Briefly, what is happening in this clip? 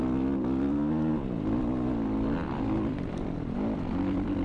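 Dirt bike engine running under way on a rough dirt track, its pitch rising and falling as the rider works the throttle, over a low rumble.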